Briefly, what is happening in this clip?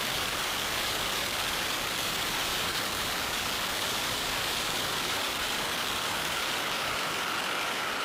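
Loud, steady rush of wind and road noise on a camera mounted on the rear wing of a Porsche 911 travelling fast on a race track.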